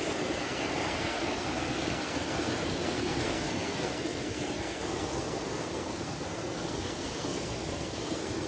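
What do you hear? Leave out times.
Red Sea surf breaking against a rocky seawall, with strong wind buffeting the microphone: a steady, loud rushing noise.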